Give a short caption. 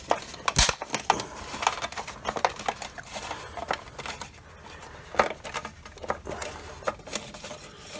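Hard plastic toy body being handled and turned over in the hands: scattered clicks and taps of plastic.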